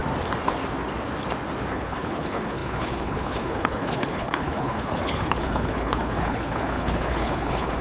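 Tennis court ambience between points: a steady background hiss with scattered faint taps and clicks.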